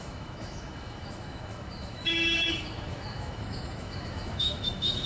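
A single short vehicle horn toot, about half a second long, sounds about two seconds in over low steady background noise.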